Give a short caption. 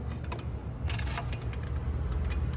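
Metal clinks and a few sharp knocks as a steel motorcycle swingarm is handled and fitted onto the frame.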